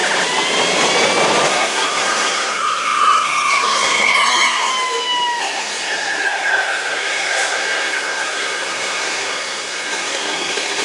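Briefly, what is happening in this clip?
Freight cars of a long intermodal train rolling past close below, a steady rail and wheel rumble.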